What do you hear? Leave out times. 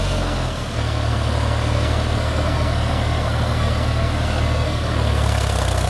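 Sonalika DI-47 RX tractor's diesel engine running steadily while driving a Shaktiman rotavator, with the rotavator churning alongside.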